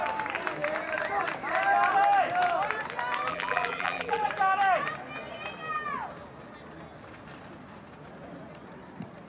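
Several spectators shouting and yelling encouragement at the passing pack of runners, loud for about seven seconds, then dying down to a quiet background murmur.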